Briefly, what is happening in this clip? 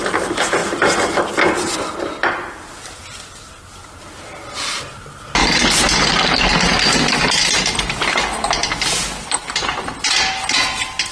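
Hand tools working on a heavy truck's wheel hub: a 4-inch socket fitted over the axle nut and turned off.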